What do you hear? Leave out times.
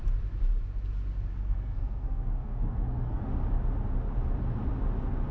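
Land Rover Discovery 4 on the move: a steady low rumble of engine and road noise.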